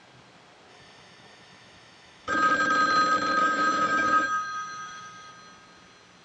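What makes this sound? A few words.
telephone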